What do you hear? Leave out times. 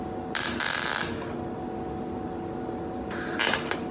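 MIG welder laying a series of short tack welds on a sheet-steel body seam.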